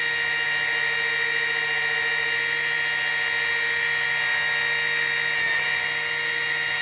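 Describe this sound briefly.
Industrial lockstitch sewing machine running steadily with a high whine while stitching tulle.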